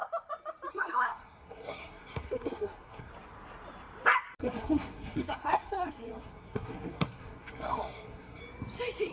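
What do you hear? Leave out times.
Small Pomeranian-type dog barking and yapping in short bursts, among children's laughter and squeals.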